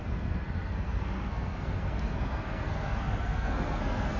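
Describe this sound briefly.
Road traffic over a steady low engine rumble, with wind buffeting the microphone.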